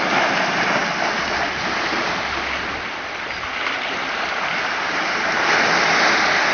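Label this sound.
sea waves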